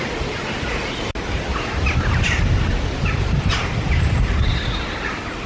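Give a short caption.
Birds giving scattered short calls over a steady outdoor background.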